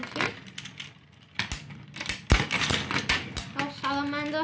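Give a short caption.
Beyblade spinning tops clattering against one another and the plastic tray as they battle, an irregular run of sharp clicks and knocks.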